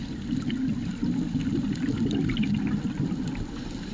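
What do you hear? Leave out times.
Muffled underwater ambience picked up by a diving camera: a low, churning rush of water with faint scattered clicks.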